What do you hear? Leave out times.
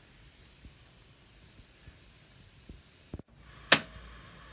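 Handling knocks and sharp clicks of hands on a wooden board.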